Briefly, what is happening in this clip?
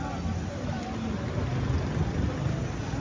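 People talking and calling out, over a steady low rumble of outdoor noise.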